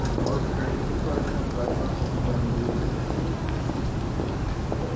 Berlin: Vermessungspunkt Friedel- / Pflügerstraße - Klangvermessung Kreuzkölln ::: 12.10.2011 ::: 02:38
Berlin, Germany, 12 October 2011